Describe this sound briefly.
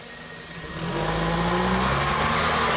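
Mitsubishi L200 pickup's engine revving under load as it crawls up a steep, rocky mud climb.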